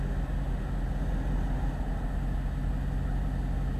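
Mercedes-Benz SLS AMG's 6.2-litre V8 running steadily at idle, a deep even rumble with no revving.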